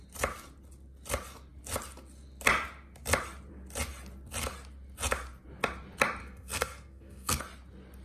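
Knife dicing onion on a board, about fifteen chops at roughly one and a half a second at a slightly uneven pace, over a low steady hum.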